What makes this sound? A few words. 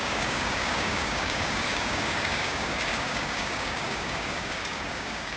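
rain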